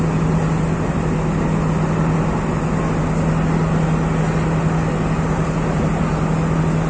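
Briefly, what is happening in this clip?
Steady drone of a passenger train's diesel engine, with one constant low hum under a wash of noise, heard from a carriage of the train.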